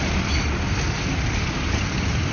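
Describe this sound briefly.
Class M6 diesel locomotive hauling a long train of passenger coaches past at low speed: a steady engine rumble mixed with the rolling of coach wheels on the rails.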